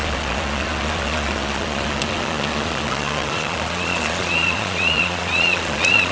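Steady rush of shallow river water running over a stony bed. From about halfway a high chirp repeats about twice a second.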